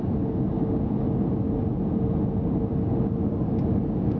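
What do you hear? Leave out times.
Airbus A319 jet engines and airflow heard inside the cabin during landing, from the last moments over the runway through touchdown and the rollout. The noise is steady.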